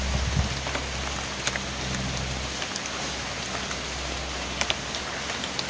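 Steady rain falling on standing floodwater: an even hiss dotted with scattered louder drops. A low hum underneath stops about two and a half seconds in.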